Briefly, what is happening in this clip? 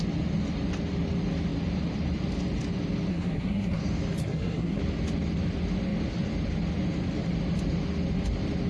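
Airliner engines running, heard as a steady low rumble with a faint steady hum that does not rise or fall.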